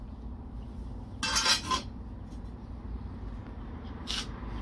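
Bricks knocking and scraping against each other as they are set into an edging row: a longer, louder scrape-and-clink about one and a half seconds in, and a shorter clink near the end.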